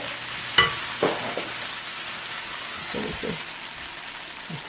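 Vegetables frying in a skillet with a steady soft sizzle as grated carrots are tipped in and stirred with a wooden spoon. A couple of light knocks come about a second in.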